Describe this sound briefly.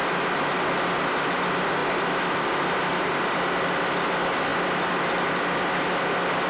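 Old Meadows circular sawmill running steadily: the power unit and the spinning head saw blade make a loud, even drone with no change in pitch.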